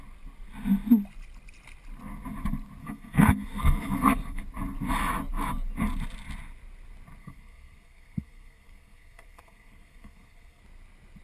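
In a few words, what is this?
fish splashing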